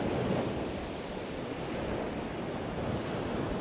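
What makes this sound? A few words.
ambient noise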